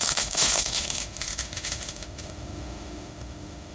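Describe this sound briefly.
Cellophane shrink wrap being torn and peeled off a trading-card deck box. Scattered crackles and clicks come first.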